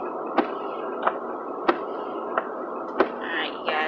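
Steady road noise inside a moving car, with a sharp tick about every two-thirds of a second.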